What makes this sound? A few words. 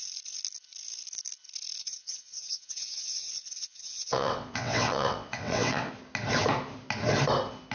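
metal parts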